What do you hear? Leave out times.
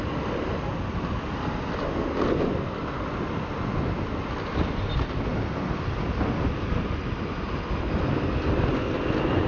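Kymco Like 125 scooter ridden at road speed: a steady rush of wind and road noise, with the scooter's small single-cylinder engine humming beneath it.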